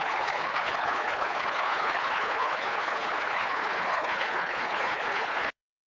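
Loud audience applause that starts abruptly and is cut off suddenly near the end.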